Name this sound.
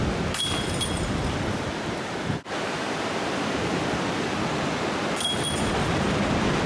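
disc golf basket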